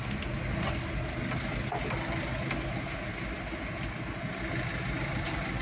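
A vehicle's engine running steadily, heard from inside the vehicle as it sets off, with one sharp click a little over one and a half seconds in.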